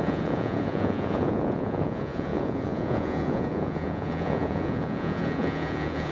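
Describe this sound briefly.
ATV engine running under way.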